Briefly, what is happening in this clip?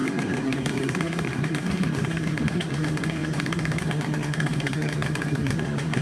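Yamaha RD350's two-stroke twin-cylinder engine running.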